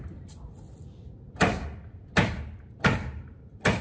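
Four sharp knocks, evenly spaced about three-quarters of a second apart, of nails being driven into OSB roof sheathing.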